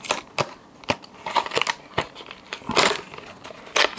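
A small cardboard box of an NVMe SSD and the drive's plastic packaging being opened by hand: a string of short clicks, scrapes and crinkles, the loudest about three seconds in.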